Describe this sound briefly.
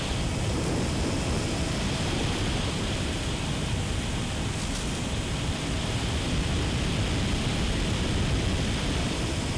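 Loud steady rush of wind and electric propeller noise on the camera's microphone aboard a Mini Skywalker FPV plane in flight, with a few brief crackles.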